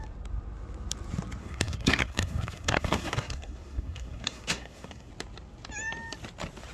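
A cat meowing: a short, high meow at the very start and another about six seconds in. Between them come scattered clicks and rustling noises, loudest around two to three seconds in.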